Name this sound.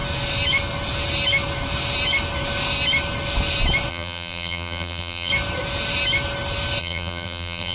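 bird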